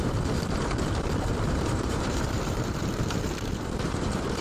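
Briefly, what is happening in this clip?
Steady rumbling wind on the microphone and road noise while moving along streets, with a few light clicks and rattles.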